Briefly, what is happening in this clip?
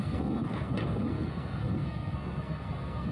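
Caterpillar E120B hydraulic excavator's diesel engine working under load as it digs soil and swings it to a dump truck. It runs steadily.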